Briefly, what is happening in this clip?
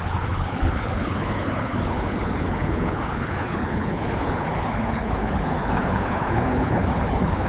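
Street traffic.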